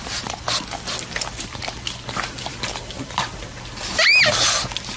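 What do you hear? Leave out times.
Short squeaky chirps from a tablet game, all with the same rising-and-falling shape, about eleven of them spread out, set off as a pug noses and paws at the touch screen. Between them come soft taps and nose noises from the pug.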